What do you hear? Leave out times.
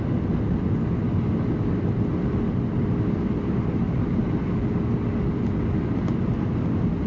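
Steady in-flight cabin noise of an Airbus A319-132 heard from a window seat beside the wing: rushing airflow and the drone of its IAE V2500 turbofan engines, a deep, even rumble.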